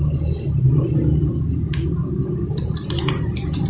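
Fingers handling an opened Tecno Spark Go phone and peeling away a paper layer from it: soft rustling over a steady low hum, with one sharp click about two seconds in and a few light clicks near the end.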